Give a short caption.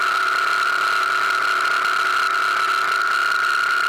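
BMW R1200GS Adventure motorcycle's boxer twin engine running at a steady highway cruise, its note drifting slightly up and down. A loud, steady high-pitched hum sits over it.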